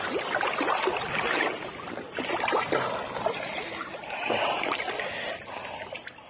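Muddy river water splashing and sloshing in irregular bursts, with many small sharp splashes, as a fish caught on a bottle-trap hook thrashes at the surface and a person moves through the water.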